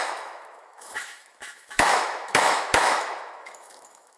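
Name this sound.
pistol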